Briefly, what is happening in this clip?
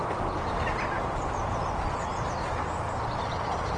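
Outdoor ambience.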